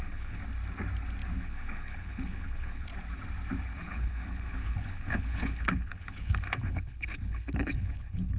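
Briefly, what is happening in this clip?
Wind buffeting a GoPro's microphone on a 29er skiff sailing fast in heavy air, a heavy low rumble over the rush of water and spray along the hull. Frequent sharp slaps and knocks as the hull hits the chop.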